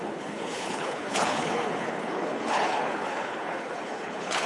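Steady din of a large indoor sports hall, broken by three sharp knocks or slams during play, the loudest just over a second in.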